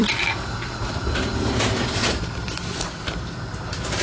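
Phone camera being handled, with a low rumble and a few light clicks and taps, most of them in the first half-second.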